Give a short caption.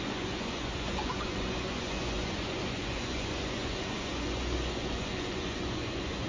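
PVC marble sheet extrusion and lamination line machinery running: a steady mechanical din with a constant hum and a high whine.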